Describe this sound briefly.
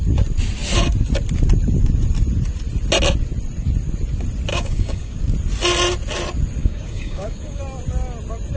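Wet gill net being hauled by hand over a small boat's side, under a steady low rumble. A few sharp knocks come through, along with short snatches of voices.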